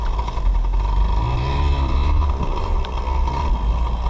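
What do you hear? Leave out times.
Yamaha PW80's two-stroke single-cylinder engine running as the bike is ridden on premix, its oil injection bypassed. It revs up several times.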